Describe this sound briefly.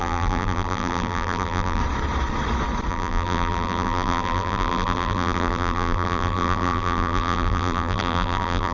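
Go-kart engine running hard at racing speed, heard from onboard, its pitch rising and falling with the throttle over a heavy low rumble.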